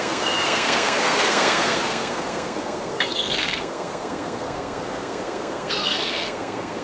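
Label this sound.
ocean waves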